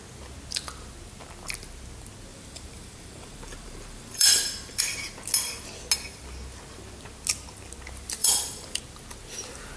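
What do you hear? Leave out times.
Close-miked chewing of poha (flattened rice), with sharp clinks and scrapes of a metal spoon on a plate.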